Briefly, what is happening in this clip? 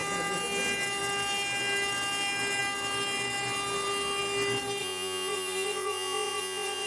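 CNC router spindle running with a steady high whine while a conical engraving bit cuts into a wet stone slab under a water-coolant spray, over a constant hiss of cutting and spray.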